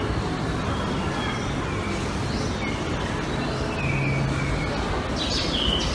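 Birds chirping over a faint, steady background hum: a few short calls scattered through, and a louder cluster of calls near the end.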